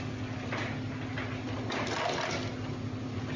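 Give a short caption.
Brema ice maker dispensing ice into a bucket.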